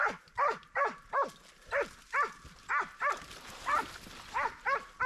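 Hunting dog barking over and over in short yelping barks, each dropping in pitch, about two a second. It is trail-barking while tracking a wounded wild boar through the scrub.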